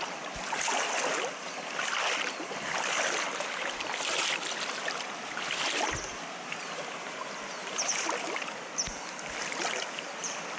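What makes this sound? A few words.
wading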